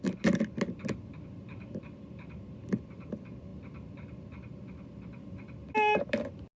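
Clicks and taps of plastic toys being handled on a Lego baseplate, then, near the end, loud high cries that drop in pitch at their ends: a voice doing screeches for the toy dinosaur.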